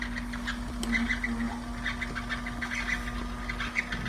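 Small electric motor of a rod-wrapping lathe turning the rod with a steady hum, over irregular clusters of high, squeaky chirps.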